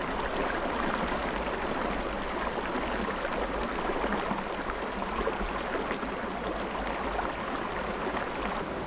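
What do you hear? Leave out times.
Shallow mountain creek running over rocks close by: a steady rush of water.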